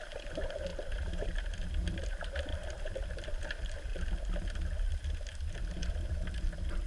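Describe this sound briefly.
Underwater sound picked up through a GoPro Hero 3's waterproof housing: a steady, muffled low rumble with many scattered faint clicks.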